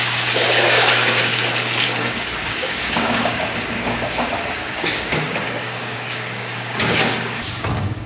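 Dark brine pouring and splashing out of a large jar through a plastic colander into a basin, with pickled vegetable stalks sliding out after it. Near the end comes a short, loud clatter.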